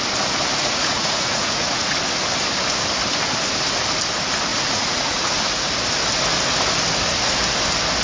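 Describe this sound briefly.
Steady rain of a sudden shower falling on garden foliage and a wet driveway, an even hiss of drops.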